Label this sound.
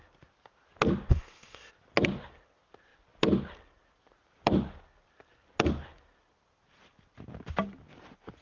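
axe chopping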